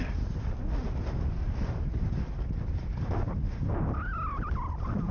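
Wind rushing over a helmet camera's microphone as a skier descends fast, with skis scraping and skidding through turns on chopped snow. A wavering high tone rises and falls over the last second and a half.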